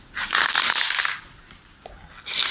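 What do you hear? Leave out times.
Aerosol spray-paint can spraying: a short blast.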